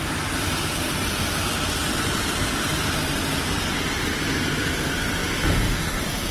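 Christie projector's cooling fans running with a steady rushing hiss, heard at its acoustic enclosure. A brief low thump about five and a half seconds in.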